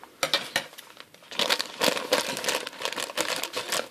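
Thin clear plastic bag crinkling and rustling as it is handled, with irregular rustles that grow busier after the first second and a half, then cut open with scissors near the end.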